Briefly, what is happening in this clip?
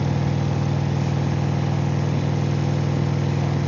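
Harley-Davidson touring motorcycle's V-twin engine running at a steady cruising speed, an even low drone with faint road and wind noise.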